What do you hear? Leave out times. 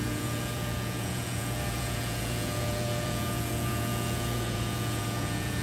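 Biesse CNC router and its dust extraction running: a loud, steady machine drone with a low hum and a few held tones that swell and fade.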